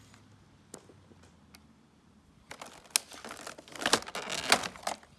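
Clear plastic blister packaging crinkling and clicking as it is handled. A few faint clicks come first, then from about two and a half seconds in a dense, louder run of crackling with several sharp snaps.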